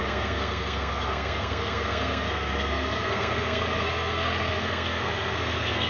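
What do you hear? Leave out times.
Diesel engine of a loaded Volvo FL10 logging truck running at low revs as the truck moves off slowly.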